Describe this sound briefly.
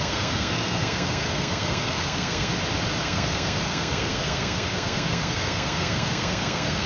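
Steady, dense rush of falling water: a waterfall of about 20 metres plunging into a rocky pool.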